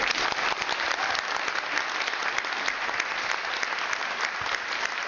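Audience applauding: many hands clapping together, breaking out suddenly and holding steady.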